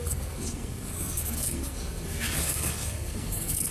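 Scratchy strokes of a marking tool drawing lines on a sewing pattern, heard as a few short scrapes over a steady low hum.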